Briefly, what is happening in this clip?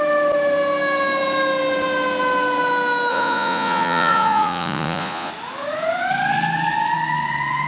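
Emergency-vehicle sirens wailing past, cut together from several responses.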